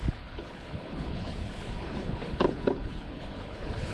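Wind buffeting an action-camera microphone over choppy water slapping around a kayak, a steady low rumble. Two short knocks come about two and a half seconds in.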